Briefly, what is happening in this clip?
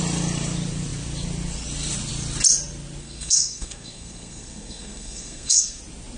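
Little spiderhunter (sogok ontong) calling.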